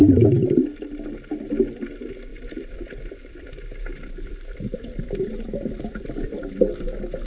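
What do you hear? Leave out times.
Water splashing against the camera at the surface.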